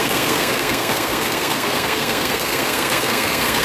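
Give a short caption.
Heavy rain pouring steadily onto leafy plants and hanging pots: a dense, even hiss with scattered drop taps.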